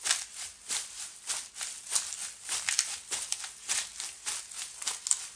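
Footsteps crunching through dry fallen leaves at a steady walking pace, a crisp rustling crunch a little more than once a second.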